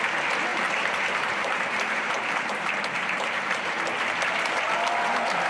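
Large theatre audience applauding steadily, a dense, even clapping that does not let up.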